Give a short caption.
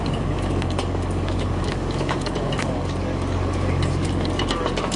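Manual hydraulic engine hoist being pumped by hand to lift a man in a harness: a long run of irregular metal clicks and clinks from the jack handle and hoist hardware. A steady low hum runs underneath.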